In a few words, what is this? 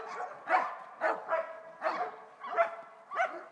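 dog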